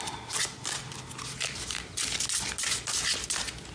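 A deck of oracle cards being shuffled by hand: a run of quick, irregular papery snaps and rustles, several a second.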